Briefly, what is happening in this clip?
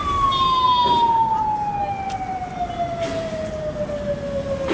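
A siren slowly winding down: one long tone falling steadily from high to low, over street traffic noise.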